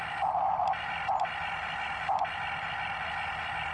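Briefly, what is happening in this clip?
Small electric gear motors of a Huina RC toy excavator whining as the boom, arm and bucket move.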